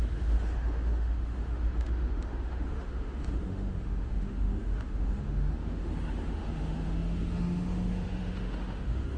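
City road traffic under a steady low rumble, with the hum of a passing vehicle's engine from about three and a half seconds in.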